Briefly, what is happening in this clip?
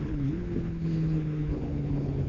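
Kawasaki Z750's inline-four engine pulling under way over low wind rumble.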